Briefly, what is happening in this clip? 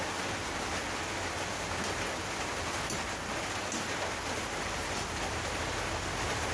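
Long beans and eggplant sizzling in a steel wok over a gas flame, a steady hiss.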